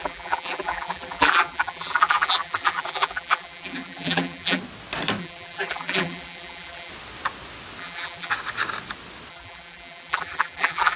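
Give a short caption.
Plastic toy makeup cases being handled: sharp clicks and taps of the cases opening and closing, and short scrapes of a plastic spatula scooping eyeshadow out of the palette. The sounds come one at a time, with short quiet gaps between them.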